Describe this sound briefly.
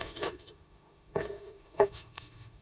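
Paper rustling from a handmade construction-paper card, its cutout wing flipped open and pressed down.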